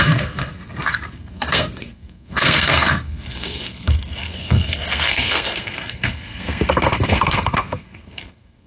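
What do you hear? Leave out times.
Hard plastic toy train cars clicking and knocking as they are handled.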